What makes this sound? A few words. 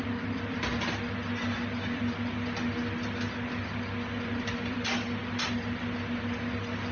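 kitchen machinery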